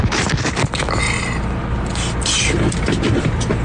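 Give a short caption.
Steady low rumble of a car cabin, with many short scrapes and clicks from a phone being handled close to its microphone.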